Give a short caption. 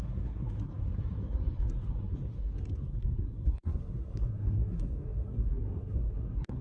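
Steady low rumble of a car driving, heard from inside the cabin, with several abrupt cuts between short clips.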